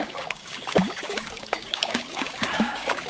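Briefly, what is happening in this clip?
Water splashing and trickling in quick, irregular spatters, as from a freshly caught rainbow trout flapping in the water.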